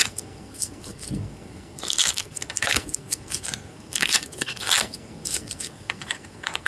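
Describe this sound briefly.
Hands working in glossy slime strewn with sequins and glitter, and handling plastic makeup cases.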